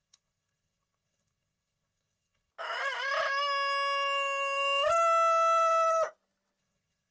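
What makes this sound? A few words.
rooster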